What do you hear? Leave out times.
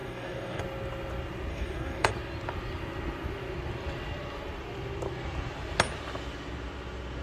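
Kobelco excavator's diesel engine running steadily as it digs into the rocky hillside. About five sharp, ringing clinks, of hard rock or metal being struck, come at irregular intervals.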